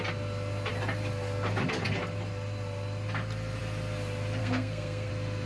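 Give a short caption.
JCB 3DX backhoe loader's diesel engine running steadily under hydraulic load, heard from inside the cab, with irregular knocks and clunks from the backhoe arm at work.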